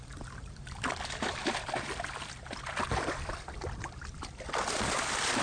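Water splashing and sloshing at a boat's side as a hooked king mackerel thrashes at the surface while it is released by hand, growing suddenly louder about four and a half seconds in.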